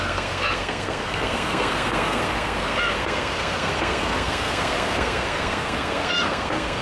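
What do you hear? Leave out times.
Low surf washing on a sandy beach, with gulls calling over it: short, arched cries.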